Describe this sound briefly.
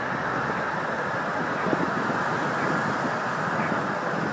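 Steady road and traffic noise heard from inside a moving car.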